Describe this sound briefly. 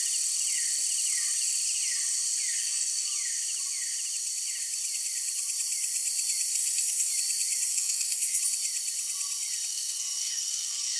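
Dense night chorus of rainforest insects: a steady high-pitched shrill buzz.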